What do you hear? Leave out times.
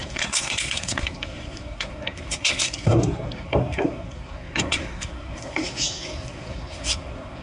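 Homemade degreasing solution sprayed from a handheld sprayer onto the plastic casing of an air conditioner indoor unit.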